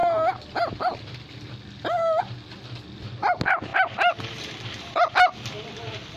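High-pitched dog-like yapping: two drawn-out whining yelps, one at the start and one about two seconds in, with short quick yips between and in the second half.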